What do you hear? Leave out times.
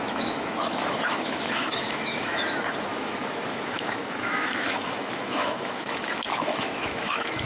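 Two dogs play-wrestling.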